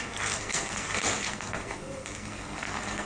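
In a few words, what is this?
plastic packaging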